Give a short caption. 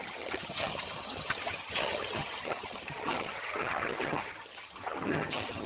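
Shallow muddy water splashing and sloshing as a bamboo polo fish trap is thrust down into a flooded rice paddy and people wade and grope through the water, in irregular splashes.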